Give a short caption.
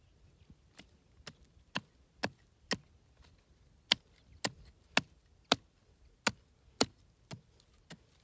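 Hand hoe chopping into dry, stony soil to open planting holes.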